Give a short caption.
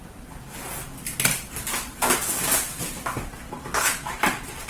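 Hockey cards and their pack being handled.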